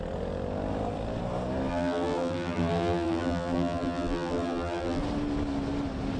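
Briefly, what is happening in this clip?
KTM Duke 200 single-cylinder engine with an aftermarket Akrapovic exhaust, heard onboard while riding, revving up and down through the gears.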